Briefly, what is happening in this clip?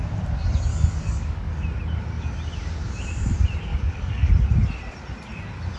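Outdoor ambience: faint bird chirps and short high hissing calls over a low rumble of wind and handling on a phone microphone, with a few dull thumps from the camera being moved.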